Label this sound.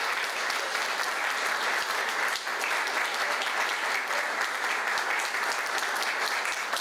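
audience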